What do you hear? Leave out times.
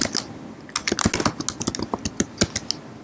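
Typing on a computer keyboard: short bursts of keystrokes entering a terminal command.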